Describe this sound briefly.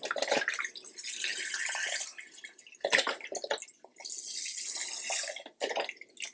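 Chicken broth poured from a carton into a pot of beans, sausage and chopped vegetables, splashing in three main pours with short pauses between.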